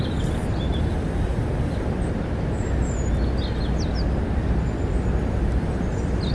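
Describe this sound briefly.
River water flowing past a stony bank, a steady soft rush, with small birds chirping on and off throughout.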